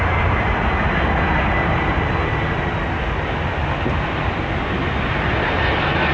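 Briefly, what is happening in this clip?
An aircraft's engines running as it passes: a steady rumble with a high whine that slowly falls in pitch, and more falling whines later on.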